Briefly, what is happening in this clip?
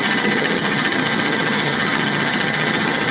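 Fuel injector tester running a test, firing the injectors in a steady, rapid buzz of clicks.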